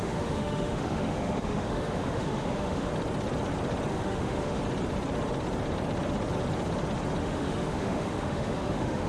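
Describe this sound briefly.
Diesel engines of a U-boat running steadily, heard inside the engine room: a loud, dense, unchanging mechanical drone.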